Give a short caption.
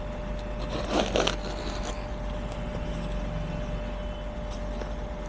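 Packaging being handled and opened: scattered rustling and a few short, sharp clicks, over a faint steady hum.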